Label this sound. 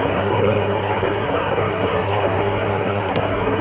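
background hum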